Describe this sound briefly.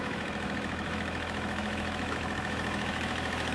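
A vehicle's engine running steadily as it drives along a farm path.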